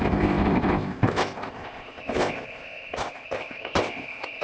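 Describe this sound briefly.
Aerial fireworks going off in rapid succession.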